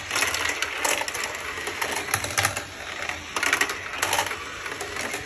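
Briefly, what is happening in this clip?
Glass marbles clattering and rolling through a plastic toy racetrack set.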